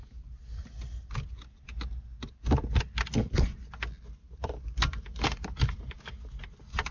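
Irregular small clicks and knocks from hands and a tool working at a Porsche Panamera 4S gear shifter and its console trim, trying to free the shifter. One sharper knock comes a little past three seconds in.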